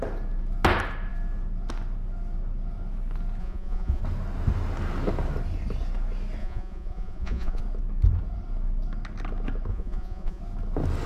I noticed a room in the Arts Center where many different mediums were being accomplished- from paint, to computer work, to photography printing and readers flipping pages- so I recorded the individuals tasks from the middle of the room and resulted with an interesting collaboration of working sounds.
Allentown, PA, USA, 9 December, 12:26